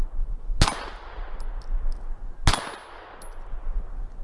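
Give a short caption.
A .22 rimfire pistol, a Ruger SR-22, fired in slow single shots.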